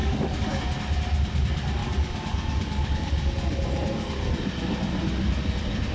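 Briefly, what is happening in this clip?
Passenger train running along the line, heard from a carriage window: a steady rumble of wheels on the rails.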